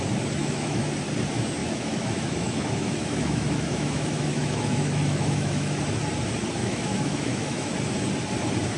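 Drying-room air units and their fans running: a steady rushing whoosh over a low mechanical hum.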